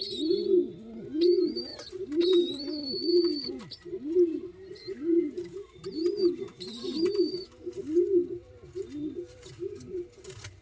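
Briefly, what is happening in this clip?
Domestic pigeons.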